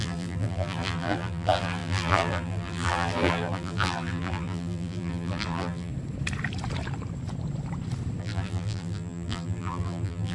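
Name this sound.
water splashing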